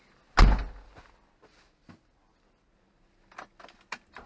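A car door shuts with a loud thud about half a second in. Near the end there are light clicks and a rattle of keys as the ignition key goes into the Ford StreetKa's ignition lock.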